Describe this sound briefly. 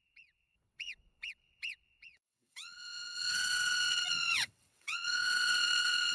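Bird calls: two quick groups of four short chirps.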